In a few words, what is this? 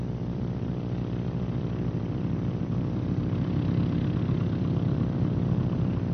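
airplane engine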